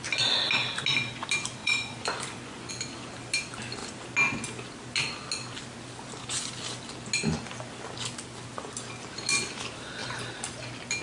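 Chopsticks clicking and scraping against plates in short, irregular taps while noodles are picked up and eaten, with occasional soft slurping.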